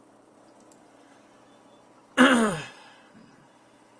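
A man's short, voiced sigh about two and a half seconds in, loud and sudden, falling in pitch over about half a second.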